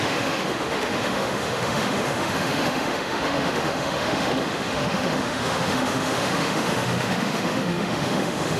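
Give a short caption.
Freight locomotive's multi-tone air horn sounding a long blast.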